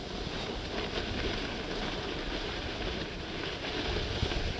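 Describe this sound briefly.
Skis hissing over groomed snow during a downhill run, with wind buffeting the microphone.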